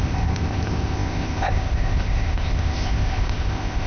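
A steady low outdoor rumble, growing louder a little before halfway, with one brief chirp just before it swells.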